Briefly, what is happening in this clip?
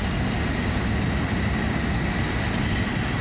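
E5 series Shinkansen running at speed, heard from inside the passenger cabin.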